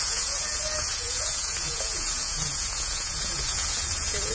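Small fish sizzling in hot mustard oil on an iron tawa, a steady hiss of frying while they are turned with a metal spatula.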